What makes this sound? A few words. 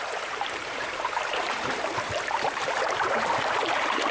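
river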